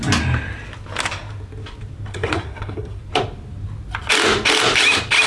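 Cordless drill/driver run in a short burst to tighten a hose clamp screw on a cold air intake tube, after a few knocks and clicks of handling the tool and parts.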